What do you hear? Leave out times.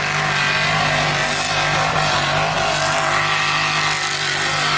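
Lifted mud-bog pickup truck engines at high revs, working through a mud pit.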